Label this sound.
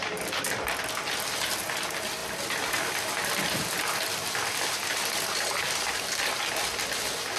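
vacuum cleaner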